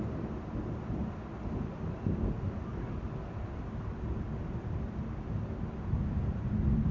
Ave, Ridgewood, NY, USA - Severe Thunderstorm, NYC
Recording of the severe thunderstorm that hit NYC after a hot and humid afternoon.
Contact mic placed on the apartment window + Zoom H6